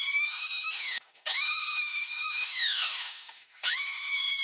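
Electric hand planer cutting across a laminated pine 2x4 bench top, sped up five times so its motor whine sounds very high. The whine runs, breaks off about a second in, starts again, falls in pitch as the motor winds down a little past the middle, then starts up once more.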